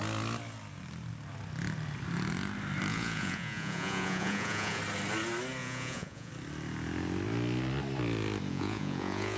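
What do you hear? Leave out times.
Dirt bike engines revving hard and passing close by, the engine pitch climbing and falling repeatedly as the riders accelerate, shift and back off.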